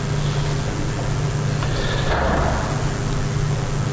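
Steady low background hum of the recording, with one brief soft noise about two seconds in.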